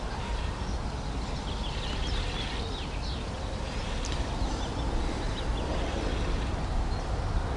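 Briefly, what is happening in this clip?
Outdoor ambience: a steady low rumble of wind on the microphone, with faint bird chirps and a few light clicks.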